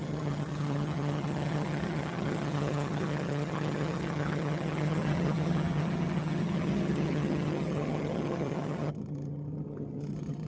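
Jeep Cherokee engine running under load as the vehicle climbs a sandy slope, the pitch rising a little about halfway through. Near the end the sound drops suddenly to a quieter running noise with a few knocks.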